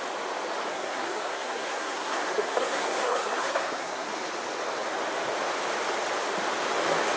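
Ocean surf washing and breaking around jetty rocks: a steady rushing wash of water that swells a little near the end.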